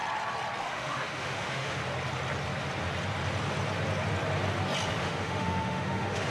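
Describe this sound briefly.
Stripped-down Model T Ford's four-cylinder engine running steadily at low revs, with faint voices behind it.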